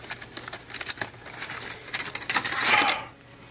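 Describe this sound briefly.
Handling and opening a small cardboard product box: a run of light clicks and taps.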